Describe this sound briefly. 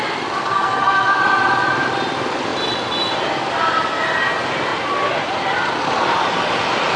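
Motorbike traffic on a busy city street, with people's voices over it, some of them held on long steady notes.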